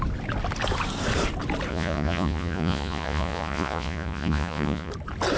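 Small waves sloshing and splashing against a fishing launch's hull right at the microphone, with irregular gurgles and slaps over a steady low rumble.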